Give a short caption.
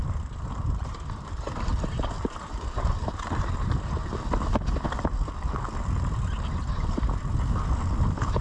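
Mountain bike descending a dry dirt trail: wind rumbling on the bike-mounted camera's microphone, tyres rolling over dirt and the bike rattling over bumps, with scattered sharp clicks.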